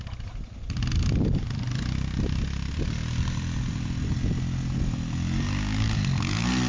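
A four-wheeler (quad ATV) engine running as it is ridden through snow, getting louder about half a second in and revving up and down near the end.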